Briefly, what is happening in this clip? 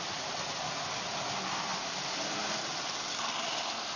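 Toy trains, a Lionel Illinois Central GP-9 diesel and a Marx 666 steam locomotive pulling postwar Lehigh Valley hoppers, running on tinplate three-rail O-gauge track: a steady rumble and clatter of wheels and motors that swells and fades as the trains come round.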